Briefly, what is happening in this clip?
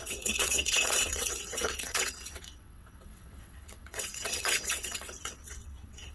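A plastic ball rolling and rattling around the circular tracks of a plastic tower-of-tracks cat toy as a kitten bats it. The rattling comes in long stretches.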